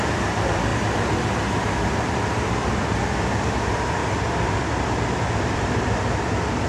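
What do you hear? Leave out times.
Steady rushing noise with a faint constant hum, like ventilation or air-conditioning running, unchanging throughout.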